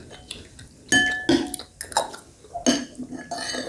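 Metal spoon clinking and scraping against a bowl while porridge is scooped, a few short clinks with a brief ring starting about a second in.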